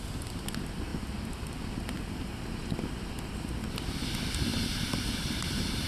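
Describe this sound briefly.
Campfire of split firewood crackling, with irregular sharp pops over a low steady rush.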